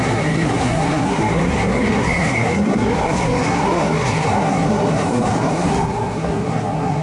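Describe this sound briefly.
Japanese-built Bangkok MRT Purple Line electric train running along the elevated track, heard from inside the car.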